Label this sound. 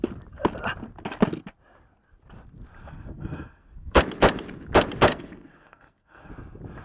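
rifle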